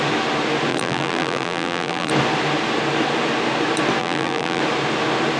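Four faint, sharp computer mouse clicks, spaced one to two seconds apart, over a steady low hiss of room tone.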